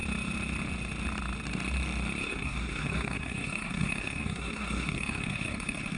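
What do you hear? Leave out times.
Single-cylinder flathead racing kart engine running hard at fairly steady revs, heard from on board the kart, with an uneven low rumble of wind on the microphone underneath.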